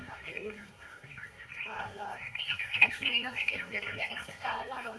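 Small birds chirping in quick, repeated high notes, with people talking quietly in the background.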